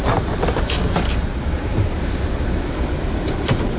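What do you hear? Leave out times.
Scattered clicks and rustles of a car headliner and its plastic trim clips being pulled loose by hand, over a steady low rumble.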